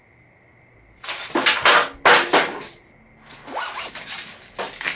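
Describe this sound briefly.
Rummaging: things being handled, shifted and scraped.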